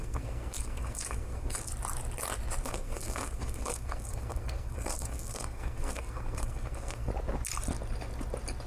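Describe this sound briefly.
Close-up chewing and mouth smacks of someone eating rice and mackerel by hand, as a string of short irregular wet clicks. A steady low hum runs underneath.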